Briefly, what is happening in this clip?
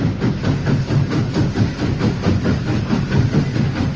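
Victorian Railways K class 2-8-0 steam locomotive K160 working under steam, its chimney exhaust beating in a quick, even chuff.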